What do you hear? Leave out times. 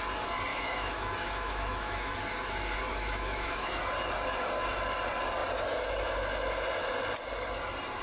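Handheld hair dryer blowing steadily, drying a wet kitten's fur.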